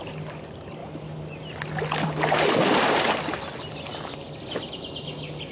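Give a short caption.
Hooked grass carp splashing and thrashing at the surface while being played on a rod close to the bank: a few short splashes.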